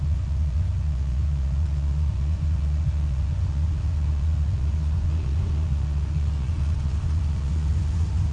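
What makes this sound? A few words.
car engine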